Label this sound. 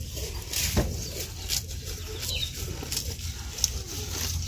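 poultry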